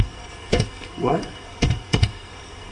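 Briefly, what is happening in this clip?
Computer keyboard keystrokes: a handful of sharp, irregularly spaced key clicks as a short phrase is typed.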